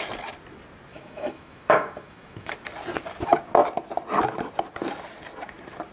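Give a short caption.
Paper booklet and packaging handled by hand.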